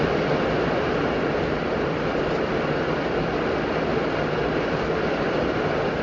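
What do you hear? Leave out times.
Steady rain, heard from inside a wooden goat shed: an even, unbroken hiss that neither rises nor falls.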